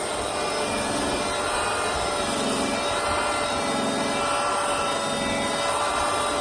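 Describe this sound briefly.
Milwaukee buffer with a wool pad running, cutting compound into fresh paint on a bumper cover.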